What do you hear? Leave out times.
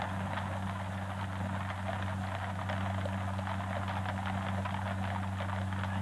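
Steady hiss and fine crackle over a low steady hum: the background noise of an old film soundtrack.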